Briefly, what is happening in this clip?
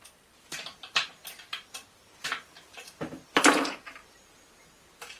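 A .44 calibre over-under percussion double rifle being loaded from the muzzle: sharp, irregular metallic clicks and clinks as the ramrod works in the barrels, seating the patched round balls.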